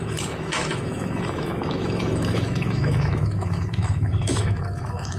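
Chicken afritada stew bubbling at a simmer in a pot, with a spoon stirring it and a few sharp clinks of the utensil against the pot.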